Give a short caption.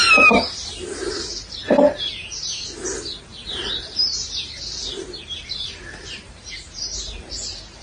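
Young kittens mewing.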